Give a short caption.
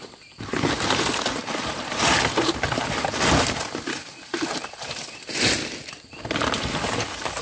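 Rustling of grass, stalks and dry banana leaves, with footsteps and scattered sharp knocks and snaps as banana trunks are handled and cut.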